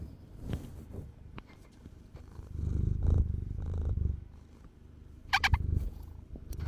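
Domestic cat purring close to a handheld microphone, a low pulsing rumble that swells loudest in the middle, with a few bumps as the microphone is moved. A short high-pitched squeak comes about five and a half seconds in.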